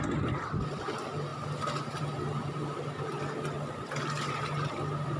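Boat engine running steadily: a low hum with a steady higher whine above it. A couple of low knocks about half a second in.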